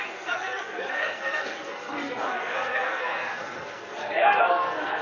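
Indistinct chatter of several people's voices, with one voice briefly louder about four and a half seconds in.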